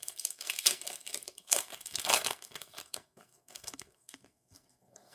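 Foil Pokémon booster pack wrapper crinkling and tearing as it is opened, a dense crackle for about three seconds, followed by a few quieter rustles and ticks of cards being handled.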